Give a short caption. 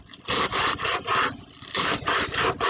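Kitchen knife slicing through bok choy on a plastic cutting board, in bursts of quick back-and-forth strokes with short pauses between them.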